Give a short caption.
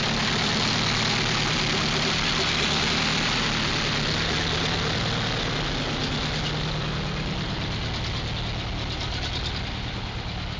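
Allis-Chalmers KO crawler's Hesselman-type engine running steadily at idle, loud and close.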